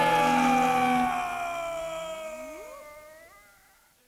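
The last ringing notes of a heavy metal track fading out. A wailing tone slides down in pitch and then sweeps upward as everything dies away, about three seconds in.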